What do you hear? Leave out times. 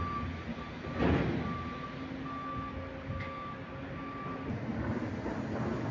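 Koleje Mazowieckie EN57AKM electric multiple unit pulling in along the platform, with a steady rumble of the train.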